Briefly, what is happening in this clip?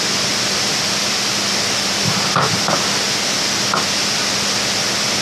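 Hands shaping small balls of sticky yeast dough and setting them in a glass baking dish: several short soft taps and clicks.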